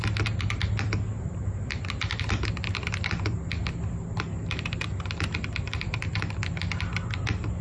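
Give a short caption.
Continuous typing on a Neo G67 Element mechanical keyboard fitted with KTT Mint linear switches and Cherry-profile keycaps.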